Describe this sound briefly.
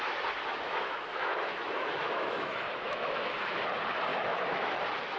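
Jet engine noise from Aermacchi MB-339 aircraft flying past.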